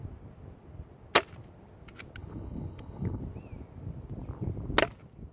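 Two shots from an SMK CP2 .22 CO2 air pistol set up as a rifle: a sharp crack about a second in and another about four and a half seconds in. A few faint clicks fall between them.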